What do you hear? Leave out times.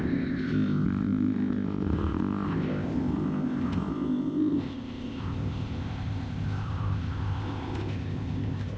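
KTM 350 SX-F single-cylinder four-stroke motocross bike engine, heard from on the bike, revving up and falling back again and again as the rider accelerates and shifts through the turns.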